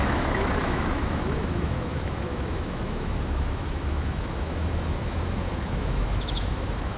Colchester, Colchester, Essex, UK - Crickets in the Bushes
Sounds of crickets, cars, this was made on route to a site of interest I wanted to record.